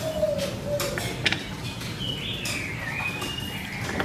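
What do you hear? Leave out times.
Birds calling and chirping in the background.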